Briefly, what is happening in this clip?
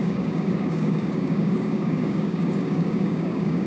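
Steady low drone of an Airbus A320's engines and airflow heard inside the passenger cabin while the airliner taxis before takeoff, holding an even level with no spool-up.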